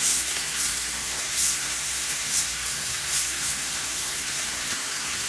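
Shredded butternut squash sizzling in hot oil in a cast iron skillet, a steady hiss with light crackles every second or so.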